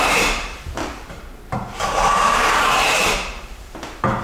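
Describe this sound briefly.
Block plane taking a light cut along the edge of a thin board.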